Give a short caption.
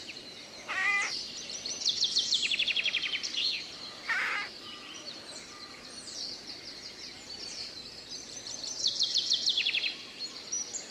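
Songbirds singing in a forest.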